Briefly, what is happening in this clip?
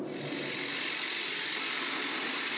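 Steady machine-like running noise in a blacksmith's shop.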